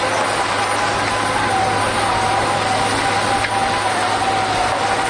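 Piling rig running steadily, an even mechanical drone with a constant whine over a low hum.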